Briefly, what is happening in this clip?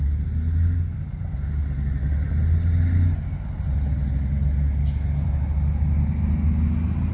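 Road traffic.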